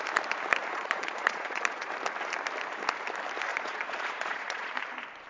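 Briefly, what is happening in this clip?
Audience applauding.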